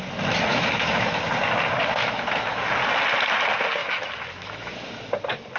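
JCB backhoe loader's diesel engine running under load as its front bucket pushes into a pile of rubble stones, the rocks grinding and rattling against the steel bucket and each other. A few sharp stone knocks come near the end.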